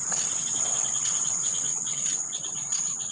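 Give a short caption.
Steady high-pitched insect buzz that holds one pitch, with faint rustling and light clicks from hands handling a mesh shrimp trap.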